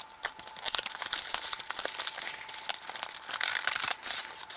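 Cardboard shipping box being torn open by hand: continuous crackling, tearing and crinkling of cardboard and paper, with many small sharp clicks.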